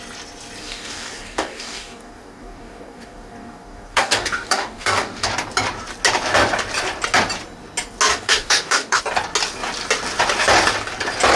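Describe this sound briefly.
A hand masher knocking and scraping in a pot of boiled potatoes with hot milk and butter as they are mashed.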